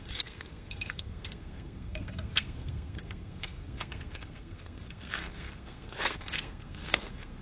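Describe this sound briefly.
Dry leaf litter being scraped and swept off the ground by hand: an irregular crackling rustle with scattered scrapes and clicks.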